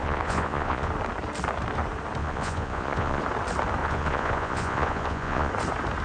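Steady rush of wind and tyre noise from a car driving along a paved road, heard from inside the car, with a low rumble underneath. A faint high tick sounds about once a second.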